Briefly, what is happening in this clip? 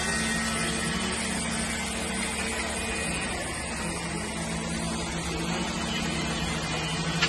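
Concrete pump truck's diesel engine running steadily during a pour, a constant drone whose pitch shifts slightly now and then, with a few faint clanks.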